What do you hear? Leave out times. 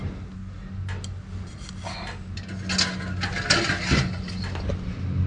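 Scattered small clicks, rattles and rubbing as breeding equipment is handled, over a steady low hum like an idling engine.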